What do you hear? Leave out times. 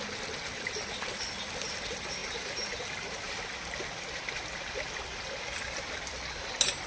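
Hot pasta water being strained off from a titanium camping pot through its lid, a steady trickling pour.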